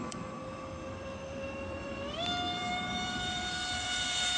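Twin 70 mm electric ducted fans (E-flite V-15 with BL15 motors) of an RC Su-34 model jet whining steadily in flight. About two and a half seconds in, the whine steps up quickly in pitch, then holds and grows louder toward the end. A single sharp click comes about a third of a second in.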